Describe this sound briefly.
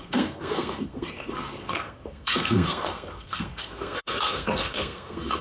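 Close-miked eating sounds: wet chewing, lip-smacking and sucking as two people bite and chew meat with soup by hand.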